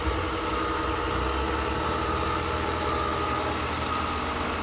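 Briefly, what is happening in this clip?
Radio-controlled model construction machines working, among them a Magom HRC hydraulic wheel loader.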